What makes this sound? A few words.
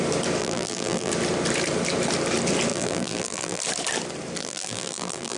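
snack bag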